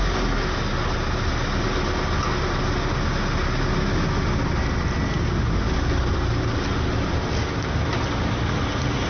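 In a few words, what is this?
car engine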